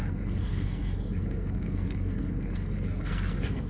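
Steady low rumble of a parked car running, heard inside the cabin.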